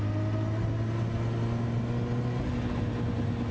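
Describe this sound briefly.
Kawasaki sportbike engine under way.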